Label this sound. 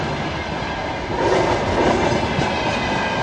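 freight train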